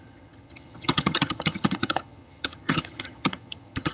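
Typing on a computer keyboard: a few faint taps, then a quick run of keystrokes from about a second in, one louder click near three seconds, and a few more strokes near the end.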